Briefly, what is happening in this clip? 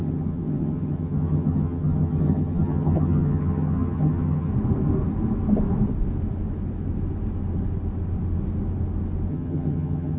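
Cabin noise of a 2023 BMW Z4 M40i roadster coasting at highway speed in Eco Pro with its fabric soft top up. A steady low rumble of mellow tyre and road noise, mixed with wind noise from the fabric roof. The engine is kept quiet.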